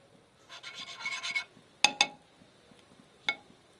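A knife carrying a lump of butter is scraped in quick rubbing strokes across a non-stick flat pan to grease it. About two seconds in come two sharp clicks, and another single click near the end, as the knife knocks against the pan.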